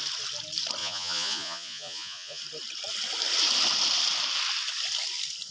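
Water splashing and trickling while a wet fishing net is handled to pick out the catch, with low voices talking.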